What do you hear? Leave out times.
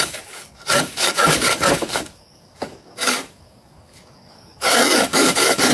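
A saw cutting through bamboo in runs of quick back-and-forth strokes, with short pauses between the runs.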